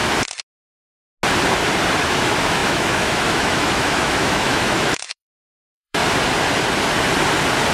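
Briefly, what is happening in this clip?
Water pouring over a concrete lake spillway and rushing through the channel below: a steady rush of falling water.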